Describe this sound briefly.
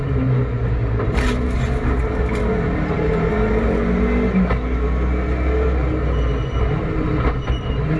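Rally car engine heard from inside the cockpit, driven hard, its pitch climbing and dropping again and again as it revs up and shifts through the gears, over steady road and tyre noise.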